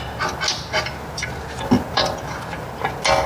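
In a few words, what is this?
wrench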